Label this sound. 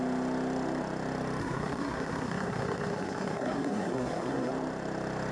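lawn mower engine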